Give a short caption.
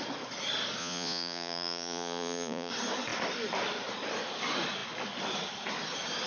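R/C monster trucks racing across a concrete floor, their motors whining and rising and falling in pitch as they accelerate, with voices of onlookers in the hall.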